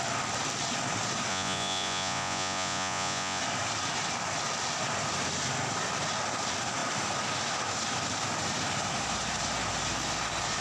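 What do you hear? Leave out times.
Indian Railways express trains on the line: the coaches of the August Kranti Rajdhani run past and away with a steady rumble of wheels on rails. The noise dips briefly.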